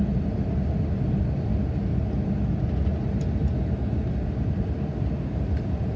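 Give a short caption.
An Akita Shinkansen Komachi E6-series train running at speed, heard from inside the passenger cabin: a steady low rumble of wheels on rails and running gear.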